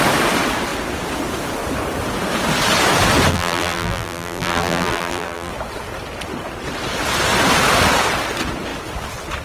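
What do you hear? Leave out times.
Small ocean waves washing into the shallows at the shore.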